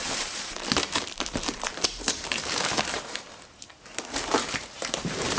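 A large cardboard parcel with loose plastic wrapping being handled and pulled open: a dense run of crinkling plastic and scraping, crackling cardboard, easing off briefly a little before three and a half seconds in.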